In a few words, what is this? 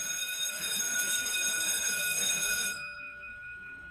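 bell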